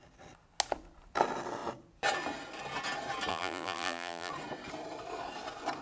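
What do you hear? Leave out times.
Restored 1950 Alexanderwerk hand-cranked rotary cheese grater shredding a block of hard aged Comté.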